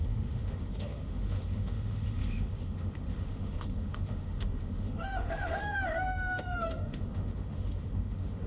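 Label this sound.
rooster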